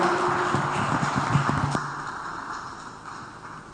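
A small seated congregation applauding, the clapping thinning out and dying away by about halfway through.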